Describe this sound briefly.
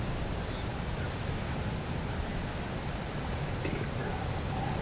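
Steady low rumble of wind on the microphone.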